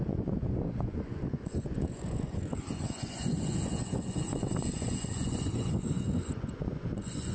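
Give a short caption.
Spinning reel being worked during a surf-fishing fight, its mechanism giving a thin high whine that comes and goes, over heavy wind rumble on the microphone and breaking surf.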